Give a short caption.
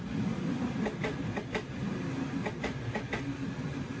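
Sydney Trains Waratah electric suburban train passing close by, with a steady low hum and rumble and a run of sharp wheel clicks over the rail joints. The clicks end with the loudest one, and the sound fades soon after as the train draws away.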